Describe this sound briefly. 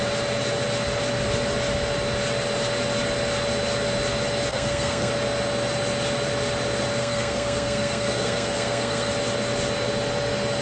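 Hand block sanding of body filler on a car's wheel arch: abrasive paper on a dust-extraction sanding block rubbing back and forth over the filler. Under it runs the steady whine of a dust extractor vacuum drawing through the block's hose.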